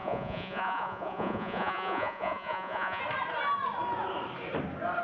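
Several voices calling out over one another in a large, echoing hall, with a few sharp thuds mixed in.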